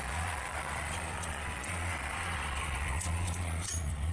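Diesel truck engine idling with a steady low rumble, over which a few light metallic clicks of a wrench on the battery-box hardware are heard, the sharpest about four seconds in.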